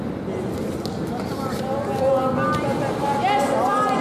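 Indistinct voices of onlookers calling out over a steady background murmur in a reverberant gym, growing louder near the end.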